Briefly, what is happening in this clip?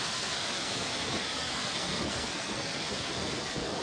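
Water pouring through a dam's open crest gates and down the spillway.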